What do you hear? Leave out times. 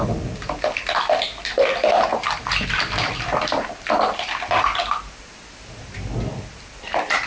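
Wire whisk beating raw eggs in a bowl: rapid clicking of the wires against the bowl with the wet slap of the liquid egg, in bursts with short pauses.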